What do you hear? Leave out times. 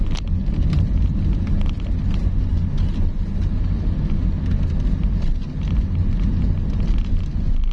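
A sedan driving on a rough dirt road, heard inside the cabin: a steady low rumble of tyres and engine.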